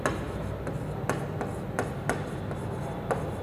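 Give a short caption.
Stylus writing on an interactive smart-board screen.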